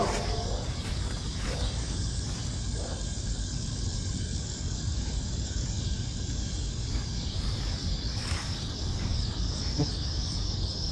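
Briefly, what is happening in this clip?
A steady, high-pitched insect chorus that pulses for a while.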